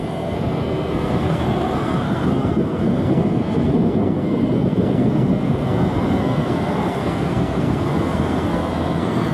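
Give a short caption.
Jet airliner engines running on the ground, a steady rumble with a high whine in the first part.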